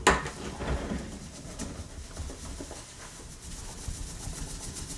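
Baking soda dropping from a balloon into a jug of vinegar with a sharp rush just after the start, then the mixture fizzing, a crackling hiss that slowly fades as the reaction gives off carbon dioxide. The balloon's rubber rubs against his hands and the jug neck as it fills.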